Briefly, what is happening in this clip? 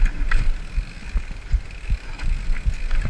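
Mountain bike rolling down a rocky trail: tyres on loose stone over a steady low rumble.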